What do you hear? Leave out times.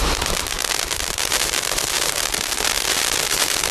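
Bare Knuckle Fighting fountain firework burning: a steady hiss of spraying sparks.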